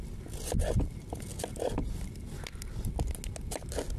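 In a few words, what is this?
knife chopping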